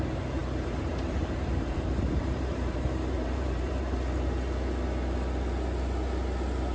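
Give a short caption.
Bobcat T250 compact track loader's turbo diesel engine running steadily while the machine carries an old tractor on its forks.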